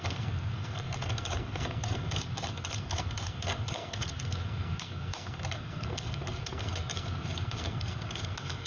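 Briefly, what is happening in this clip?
Rapid small clicks and ticks of a precision screwdriver backing out small screws and of tools and fingers working connectors on an Alienware 15 R3 laptop's motherboard, over a steady low hum.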